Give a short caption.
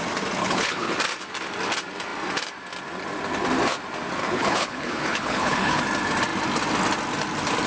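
Several classic motorcycles running at once with loud exhaust, their engines idling and being blipped and revved, with crowd talk mixed in.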